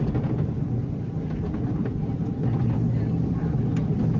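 Narrow gauge steam train running, heard from a carriage behind the locomotive: a steady low rumble of wheels on the track with occasional clicks and knocks.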